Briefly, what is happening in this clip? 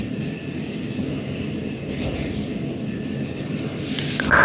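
Felt-tip marker rubbing and scratching faintly across paper as a drawing is coloured in, with a few soft taps on the table.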